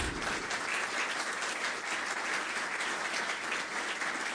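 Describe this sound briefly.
Audience applauding after a speech.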